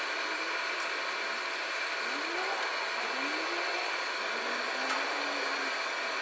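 Steady machinery whir from the SLJ900/32 mobile bridge-erecting machine, with a high whine running through it and a few short rising tones in the lower range, while its front support is being moved. A single sharp click comes about five seconds in.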